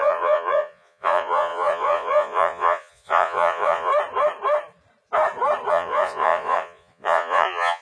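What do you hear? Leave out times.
A dog barking defensively at a leopard in rapid bouts.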